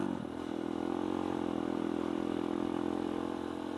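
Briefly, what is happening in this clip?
Kawasaki D-Tracker 150 SE's carburetted single-cylinder four-stroke engine running under way, heard from the bike. The engine note dips and picks up again a few times.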